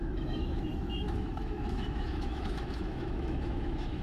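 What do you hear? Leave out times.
Steady road and wind noise from riding a motorcycle in traffic: wind rushing over the microphone with the sound of surrounding vehicles.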